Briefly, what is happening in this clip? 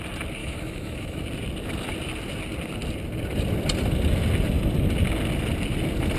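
Wind buffeting a helmet-mounted camera's microphone, mixed with the rumble of mountain bike tyres on a dirt trail.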